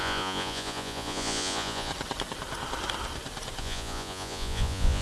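Wind buffeting the microphone in uneven low rumbling gusts, growing stronger about four and a half seconds in, with a few faint brief higher sounds in between.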